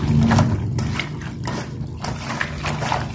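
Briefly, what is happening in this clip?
Wet, irregular squishing of salted raw chicken pieces being squeezed and rubbed by a rubber-gloved hand in an aluminium bowl, with light knocks against the bowl; the salt draws the blood out of the meat before rinsing. A low steady hum runs underneath.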